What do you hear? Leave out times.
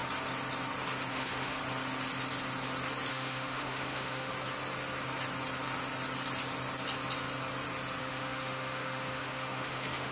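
Fish steaks shallow-frying in hot oil in an iron kadai: a steady sizzle with a few sharp pops or clicks scattered through, over a steady electrical hum from the induction cooktop.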